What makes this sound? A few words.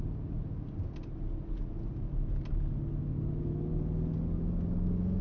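car engine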